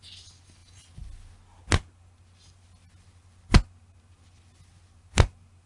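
Bra elastic band snapped three times, a sharp 'petin' slap each time, the first a little over one and a half seconds in and the next two about two seconds apart. Faint fabric-like rustling comes before the first snap.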